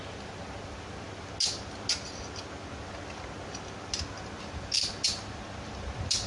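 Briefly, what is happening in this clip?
Stainless steel chain handcuffs being handled, giving scattered sharp metallic clicks, several of them in quick pairs, with fainter ticks in between.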